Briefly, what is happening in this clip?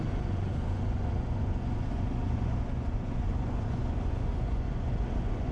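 Ducati sportbike's V-twin engine running steadily at low revs while riding at low speed, with wind rushing over the microphone.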